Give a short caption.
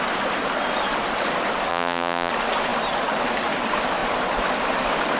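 Steady wind noise.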